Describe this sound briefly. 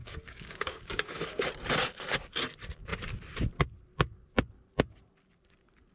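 A utility knife scraping and cutting asphalt shingles, and a shingle and rubber pipe boot flashing being slid into place with rubbing and scraping.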